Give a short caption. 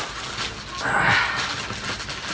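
A mail package being opened by hand: irregular crinkling and rustling of the wrapping, with some tearing.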